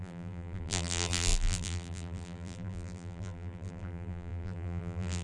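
A crane-hung bundle of steel rebar clatters as it settles onto the concrete slab about half a second in, bars clanking together for under a second, followed by scattered lighter metal clinks. A steady low engine hum runs underneath.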